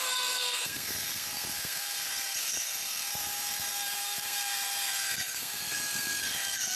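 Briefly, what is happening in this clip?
Electric plunge router running and cutting through oak and epoxy resin: a high motor whine over a rasping cutting noise.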